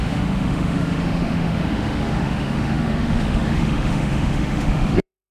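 Formula Offroad hillclimb buggy's engine running hard at a steady pitch as it climbs a steep dirt slope. It cuts off suddenly near the end.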